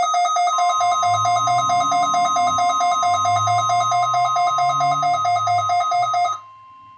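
Midland WR120 weather radio alert alarm going off, a loud, rapidly pulsing two-tone beep set off by the National Weather Service's Required Weekly Test. About half a second in, the broadcast's steady warning tone joins it. The radio's beeping cuts off suddenly near the end, and the steady tone carries on.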